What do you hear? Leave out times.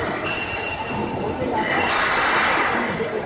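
Robotic arc welding on a Yaskawa welding robot.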